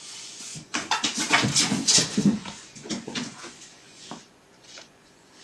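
Kittens making small cries, in a dense run lasting about two seconds starting about half a second in, then a few fainter sounds.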